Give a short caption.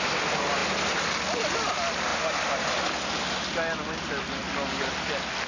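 Speedboat engine running hard, its pitch rising and falling repeatedly as the boat speeds past and turns, with voices over it.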